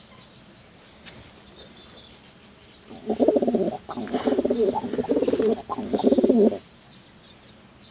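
Domestic pigeon cooing: a run of rolling coos lasting about three and a half seconds, starting about two and a half seconds in, with a brief break near its start.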